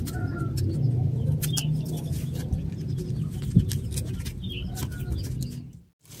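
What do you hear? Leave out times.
Birds calling in the background over a low steady rumble, with scattered light clicks and taps from handling the cardboard and the glue bottle.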